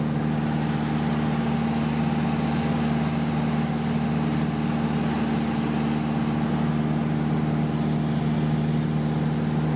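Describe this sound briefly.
Light aircraft's engine and propeller heard from inside the cabin in cruising flight: a loud, steady drone.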